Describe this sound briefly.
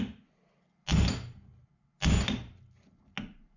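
Hammer striking a steel socket used as a drift to knock a bearing race out of a motorized-bike clutch basket held in a vise: about eight sharp metal-on-metal blows at uneven spacing, each with a short ring. The race is stiff and takes some force to drive out.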